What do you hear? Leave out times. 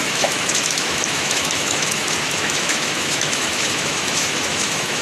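Steady rain falling on a wet concrete drain channel and the grass beside it: an even hiss dotted with many small drop splashes.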